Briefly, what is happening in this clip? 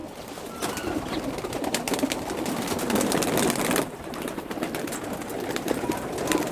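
Domestic pigeons cooing and flapping their wings as they flutter in and out of their loft cages.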